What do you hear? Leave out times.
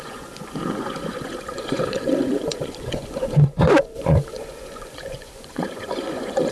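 Muffled underwater sloshing and gurgling of shallow sea water, heard through an action camera's waterproof housing. A few sharp knocks or clicks stand out.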